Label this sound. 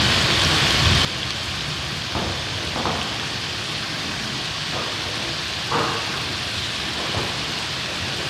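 frying food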